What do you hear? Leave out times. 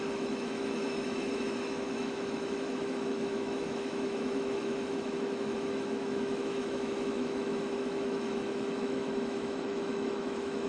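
TIG welder arc burning steadily while a weld bead is run on a steel exhaust tube: an even hiss over a constant hum.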